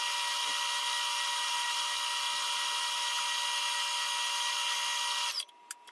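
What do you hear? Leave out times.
Milling machine spindle running with a steady high whine while a twist drill bores through an aluminium block.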